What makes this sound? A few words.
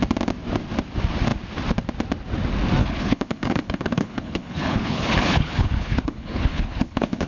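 fireworks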